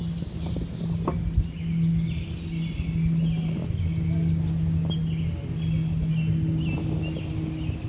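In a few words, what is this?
birds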